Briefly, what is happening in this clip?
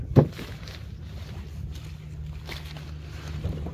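Intermittent rustles, snaps and knocks of hands working through garden plants while picking vegetables.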